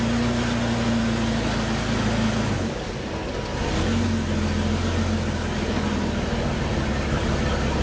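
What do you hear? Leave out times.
Engine of an open-sided tour tram running steadily as it drives along.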